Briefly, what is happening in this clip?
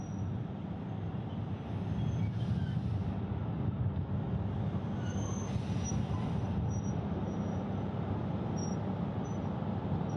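Tulloch DRC diesel railcar rolling slowly in and stopping, its diesel engine running with a steady low rumble.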